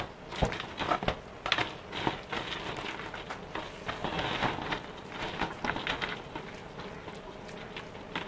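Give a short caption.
Electric planer housing parts being scrubbed and moved by hand in a stainless steel bowl of soapy water: irregular sloshing and splashing, with knocks and clatters of the parts against each other and the bowl.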